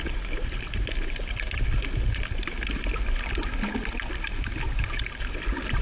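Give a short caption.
Underwater sound over a shallow coral reef: a low rumble of water moving around the camera, with faint clicks and crackles scattered throughout.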